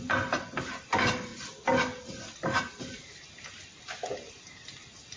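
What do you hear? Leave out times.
Curry leaves frying in hot olive oil in a nonstick frying pan, stirred with a wooden spatula that knocks and scrapes against the pan.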